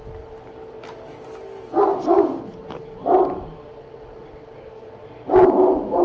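A dog barking in short barks: about three close together roughly two to three and a half seconds in, then another two or three near the end. A steady faint hum runs underneath.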